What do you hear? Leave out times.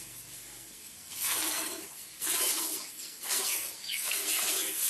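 Pigeons cooing over and over in a low, repeating rhythm.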